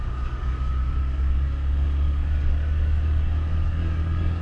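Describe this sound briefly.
Suzuki GZ150 motorcycle's single-cylinder four-stroke engine running while riding along.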